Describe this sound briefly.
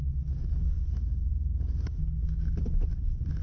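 GMC pickup truck with its engine running, a steady low hum.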